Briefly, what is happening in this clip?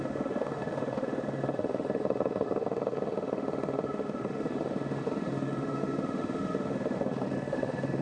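Helicopter engine and rotor running steadily, heard from on board as it descends and lands on a helipad.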